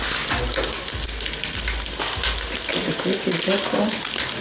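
Meat and onions frying in an aluminium pot: a steady sizzle broken by many sharp crackles and pops.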